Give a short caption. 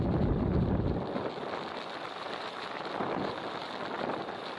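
Kawasaki Ninja 150RR's two-stroke single-cylinder engine running at a steady cruising pitch.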